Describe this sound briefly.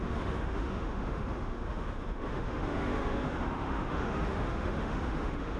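Honda Africa Twin motorcycle engine under way in traffic, revving up and easing off several times, its pitch rising with each pull, over a constant rumble of wind on the microphone.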